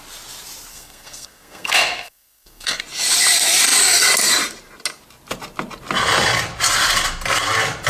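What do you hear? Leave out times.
Hand saw cutting through an aluminium extrusion profile.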